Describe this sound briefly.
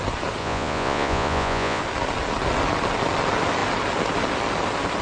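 Heavy rain falling steadily on a wet road and roadside vegetation, a dense even hiss, with occasional low rumbles of wind gusting on the microphone.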